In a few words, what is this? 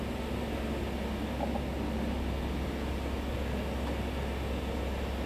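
filling machine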